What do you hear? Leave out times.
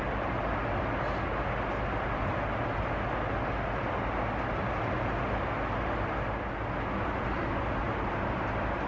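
Steady in-flight cabin noise of a Boeing 747 in cruise: the even rush of airflow and engines heard inside the cabin.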